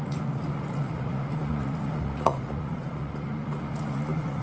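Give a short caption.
Eating sounds: fingers squishing rice and fried fish together on a plate and chewing.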